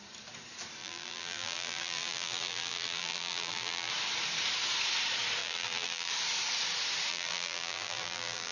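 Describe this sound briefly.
Electric model train running on its track loop: a steady hissing whir of wheels and motor with scattered light clicks.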